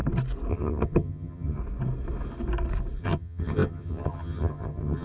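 Underwater sound heard through a diving camera's housing as a freediver moves through weed: a steady low rumble with a handful of sharp clicks and knocks, the loudest about half a second in.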